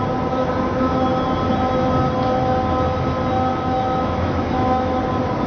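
A steady droning hum over a hiss, holding one pitch throughout, with its tones briefly dropping out a couple of times.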